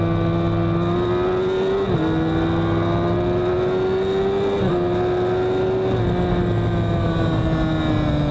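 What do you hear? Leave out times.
Honda CBR1000RR sportbike's inline-four engine at racing speed, its revs climbing and falling with the gear changes as it accelerates out of corners and slows for the next.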